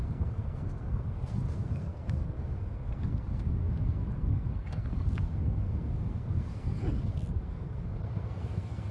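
Steady low rush of a shallow trout stream flowing, mixed with low wind rumble on the microphone, with a few faint clicks.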